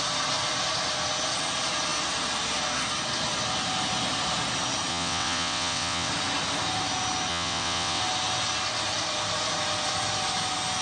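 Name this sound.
angle grinder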